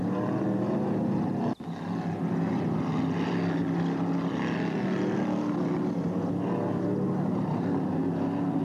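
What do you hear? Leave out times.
Several racing stock car engines running hard together, their pitch wavering up and down as the cars lap the track.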